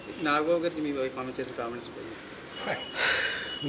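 A man's voice speaking in short bursts, with a brief steady high tone a little under three seconds in.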